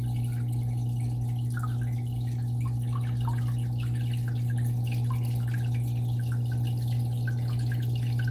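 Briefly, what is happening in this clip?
Home aquarium water trickling and dripping steadily, many small splashes running on without a break, over a continuous low hum.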